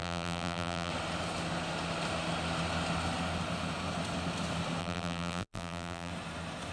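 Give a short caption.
Rice combine harvester's engine running steadily under load as it cuts paddy, a constant low hum.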